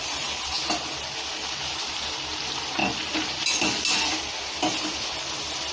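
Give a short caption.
Metal spatula stirring and scraping chicken pieces and masala in a metal kadai, with irregular clinks against the pan.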